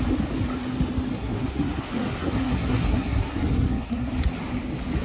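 Wind gusting over the microphone, with a steady low hum underneath that drops slightly in pitch near the end.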